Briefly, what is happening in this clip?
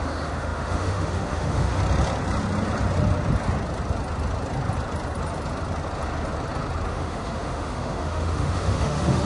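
Case 580C loader backhoe's engine running at a steady speed.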